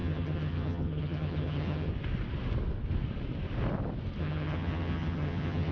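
Wind buffeting the microphone on a mountain bike riding fast down a loose dirt trail, over steady tyre rumble with a few knocks from bumps.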